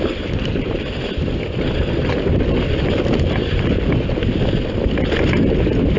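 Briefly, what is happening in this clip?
Downhill mountain bike tyres rumbling over a dry dirt trail, with the bike rattling over bumps and wind buffeting the microphone at speed.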